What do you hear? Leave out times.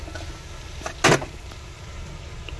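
Dry rotini pasta poured from a cardboard box into a pot of hot water.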